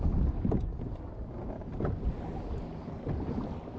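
Wind and sea noise aboard a small inflatable boat, with a few short knocks.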